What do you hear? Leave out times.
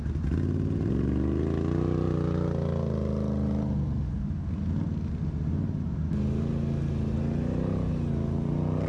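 ATV engine running under throttle.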